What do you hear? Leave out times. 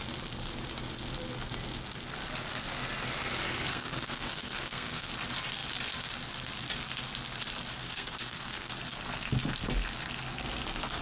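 Pan-fried dumplings sizzling in oil on a flat griddle, a steady hiss, with occasional sharp clicks and taps of metal tongs as they are turned and lifted.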